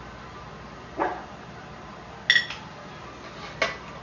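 A dog giving three short barks, the middle one the loudest.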